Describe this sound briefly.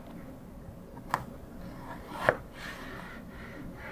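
Firebox folding chef knife slicing through a raw potato on a cutting board. Soft slicing sounds are broken by sharp taps of the blade meeting the board.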